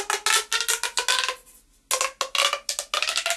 One of those bendy straw tube things
bendable, bendy, hollow, noise-maker, pop, popping, snaps, toy, tube